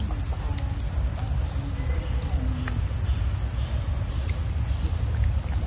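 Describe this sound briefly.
Steady, high-pitched drone of an insect chorus, such as crickets, over a constant low rumble.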